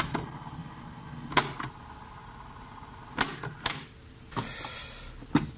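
A handful of sharp, separate clicks, about five, spaced irregularly: the switches and controls of a Tascam Portastudio 414 MkII cassette four-track being operated by hand to check that the freshly repaired unit has power. A brief soft hiss comes about four and a half seconds in.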